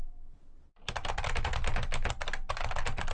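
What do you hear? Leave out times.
Fast typing on a 1986 IBM Model M buckling-spring keyboard (model 1390131), a dense run of loud key clicks.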